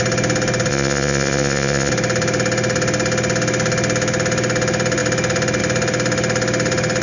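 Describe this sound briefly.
Diesel injector test bench running steadily, its drive motor and high-pressure pump giving a constant hum with a steady whine, while two Bosch piezo injectors spray into the collectors. A light, regular pulse runs under the hum.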